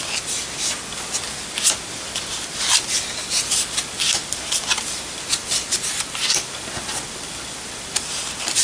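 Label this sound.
playing cards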